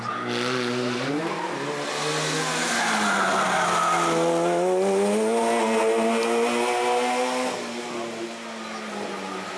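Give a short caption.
Engine of a race-prepared hatchback hill-climb car revving hard as it accelerates up the course, its pitch climbing through each gear and dropping at the shifts and at lifts for the bends.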